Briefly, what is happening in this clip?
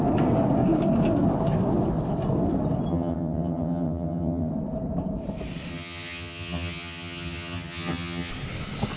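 Kerr Stuart No. 3128 of 1918 narrow-gauge steam locomotive pulling away with its train.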